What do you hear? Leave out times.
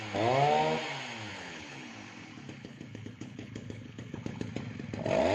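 Vintage Husqvarna E70 two-stroke chainsaw running, revved in three quick throttle blips that fall back to idle.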